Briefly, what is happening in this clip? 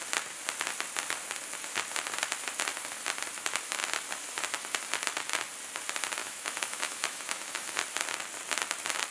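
Bright Star Wizards Wand hand-held fountain firework burning steadily: a continuous hiss of spraying sparks, thick with tiny crackles.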